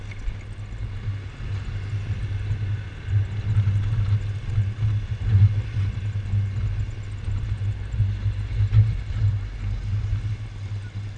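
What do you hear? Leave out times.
Yamaha XMAX 250 scooter's single-cylinder four-stroke engine running steadily while riding at low speed: a low, even drone that swells and eases a little.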